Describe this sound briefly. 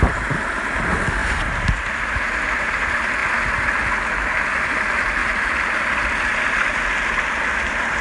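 Small rocky creek rushing and splashing over stones in a steady wash.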